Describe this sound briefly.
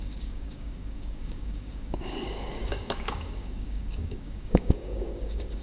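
A wet paintbrush swishing and scratching across drawing paper in a few short spells.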